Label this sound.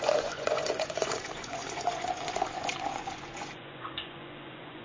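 pouring liquid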